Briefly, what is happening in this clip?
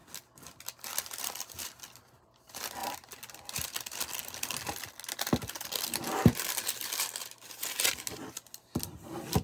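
Paper lining of a wooden cigar box rustling and crinkling as hands work a bundle of cigars into the box.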